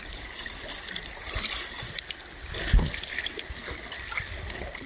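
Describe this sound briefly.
River water lapping and sloshing at the shore as a hand moves in it, reaching for a chunk of floating ice.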